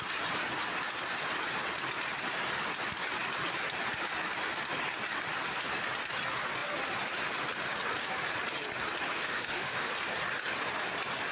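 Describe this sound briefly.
Weaving looms clattering together in a sari-weaving shed: a loud, steady, dense rattle of rapid clacks with no pauses.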